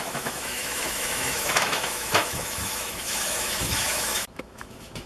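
Kitchen tap running into a water-filled stainless steel sink while a glass jug is scrubbed by hand under the stream, with a couple of brief knocks. The running water cuts off about four seconds in.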